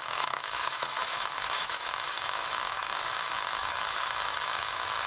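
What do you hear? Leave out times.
MIG welding arc from a Miller Spoolmate 100 spool gun running a bead on aluminum.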